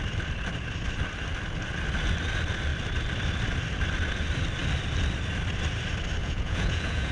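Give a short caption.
Cruiser motorcycle riding along at a steady speed: the engine runs under a dense, steady rumble of wind rushing past the rider.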